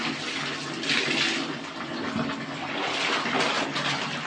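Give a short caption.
Laundry being washed by hand in a plastic basin of soapy water: garments are plunged, squeezed and lifted so water sloshes, splashes and pours back into the tub, in repeated surges.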